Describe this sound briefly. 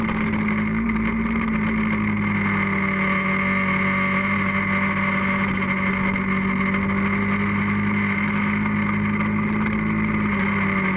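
Sportbike engine running at steady cruising revs with the rush of riding at speed.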